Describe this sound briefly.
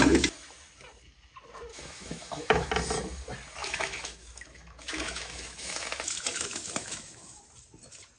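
Water pouring and splashing as rice is rinsed in a pot.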